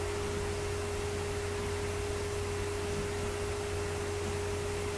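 A steady single tone, held at one pitch without a break, over a low hum and hiss.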